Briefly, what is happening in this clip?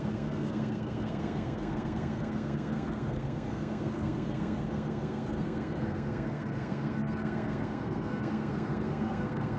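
Cabin noise of a Boeing 737-700 in flight: its CFM56 turbofan engines and the airflow make a steady, loud rush.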